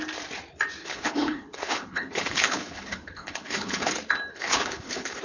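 Plastic wrapper of an Oreo biscuit packet crinkling as the biscuits are pulled out, with light clicks as they are set into a glass bowl, in short irregular bursts.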